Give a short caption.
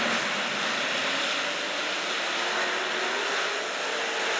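A pack of dirt-track modified race cars running hard around a dirt oval, a dense steady wall of engine noise.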